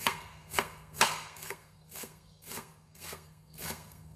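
Kitchen knife chopping an onion on a cutting board: about eight sharp strikes, roughly two a second, the first few the loudest.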